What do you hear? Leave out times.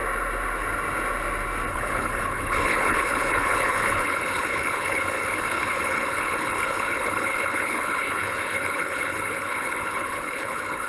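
Fighter jet's engines running at high power, heard from inside the cockpit during the takeoff roll and climb-out: a steady mix of roar and hum.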